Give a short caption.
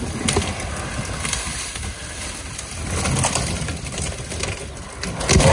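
An African elephant feeding: rustling and tearing of dry grass and twigs as its trunk pulls them up.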